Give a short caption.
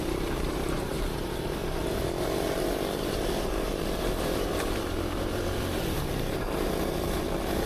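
Aveta Ranger Max Explorer motorcycle engine running while being ridden, its pitch rising and falling slowly as the throttle is opened and eased.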